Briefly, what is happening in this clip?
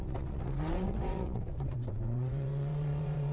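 BMW 318is four-cylinder engine under hard acceleration, heard from inside the cabin.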